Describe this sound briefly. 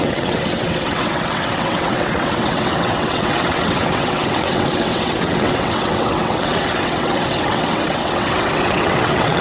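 Class 37 and Class 31 diesel locomotives working hard together with the train under way.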